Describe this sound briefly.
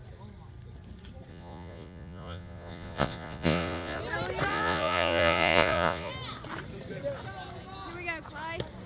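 Outdoor background rumble with scattered voices and small clicks.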